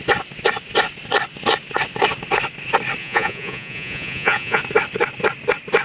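Knife slicing a red onion on a wooden board: sharp knocks of the blade striking the wood, about three a second, with a short pause about three and a half seconds in.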